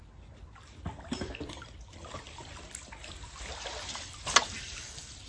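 Water trickling and splashing, with scattered scrapes and knocks and one sharp knock about four seconds in, over a steady low rumble.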